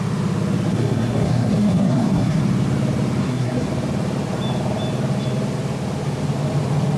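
A steady low droning hum that swells and eases, with a few faint high bird chirps about one and a half and five seconds in.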